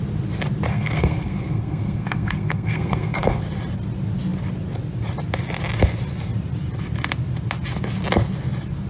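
Cross-stitch needle pushed through 14-count aida fabric and cotton thread drawn through, heard as soft rustling with a few sharp light clicks spaced a couple of seconds apart, over a steady low hum.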